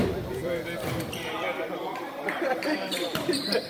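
Basketball game in an echoing gym: spectators' voices throughout, one loud sharp thump just after the start, and a basketball bouncing on the hardwood court.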